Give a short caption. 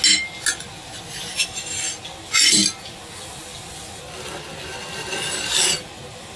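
Kitchen utensils clinking and scraping on dishes: a scattering of sharp clicks and a few short rasping scrapes, with quiet between them.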